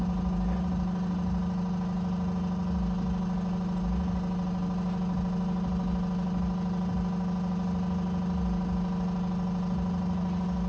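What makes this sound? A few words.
machine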